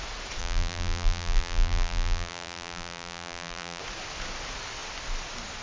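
Wind rumbling on the microphone for the first two and a half seconds, then dropping away to a steady, quieter outdoor hiss.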